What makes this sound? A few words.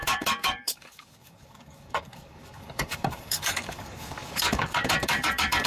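ratchet wrench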